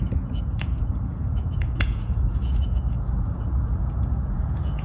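Small flathead screwdriver tightening the ground screw inside a metal lamp socket cap: scattered light metal clicks and scrapes, a sharper click about two seconds in.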